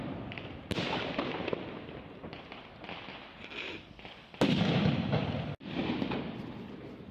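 Powerful firecrackers exploding on the ground: sharp blasts about a second in, about four and a half seconds in (the loudest) and again a second later. Each one is followed by a long echo that fades.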